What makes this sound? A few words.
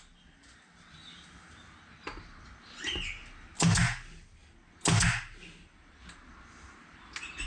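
nail gun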